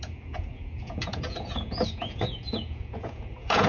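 Plastic battery case lid being handled and worked loose from its box: light clicks and rattles, then one louder clatter near the end. A bird chirps a few times in the background.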